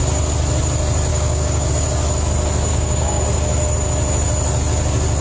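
Fishing boat's engine running steadily, a low even drone with a thin high whine above it.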